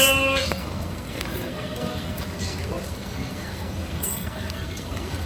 Punta Carretas, Montevideo, Uruguay - Heladero en Parque Rodó
Man selling ice-cream in the parc. He passed by me very close.